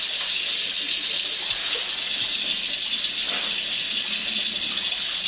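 Kitchen faucet running steadily into a sink, the stream splashing over a plastic hummingbird feeder part being rinsed under it.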